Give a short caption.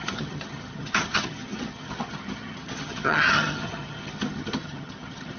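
Handling noises from a fiberglass mold shell being worked loose.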